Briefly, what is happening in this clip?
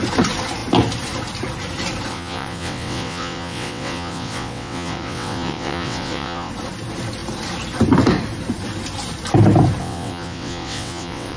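Tap water running steadily into a kitchen sink.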